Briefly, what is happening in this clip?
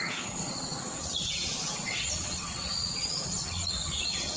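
Outdoor birdsong: many short chirps and brief whistled notes from birds, scattered irregularly, over a steady high-pitched insect drone.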